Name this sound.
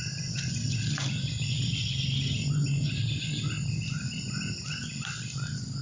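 animal chorus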